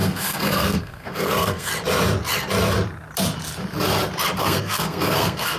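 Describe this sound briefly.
Hand file rasping across the steel cutting teeth of a chainsaw chain in quick back-and-forth strokes: a touch-up sharpening of the teeth.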